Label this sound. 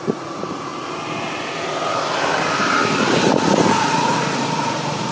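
vehicle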